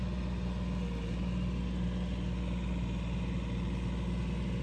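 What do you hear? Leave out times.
Kioti compact tractor's diesel engine running steadily while it works its front-loader log grapple.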